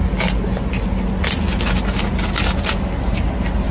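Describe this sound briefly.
Prairie dogs nibbling puffed rice cakes: faint, quick crisp crunches and crackles.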